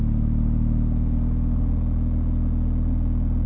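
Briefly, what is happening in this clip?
BMW R1250 GS's 1254 cc boxer twin engine running under way, its note rising and falling with the throttle.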